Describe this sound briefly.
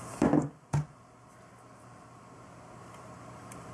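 Masking tape being pulled off the roll and torn into short strips, with crinkling and rubbing as it is pressed around a small plastic pump block.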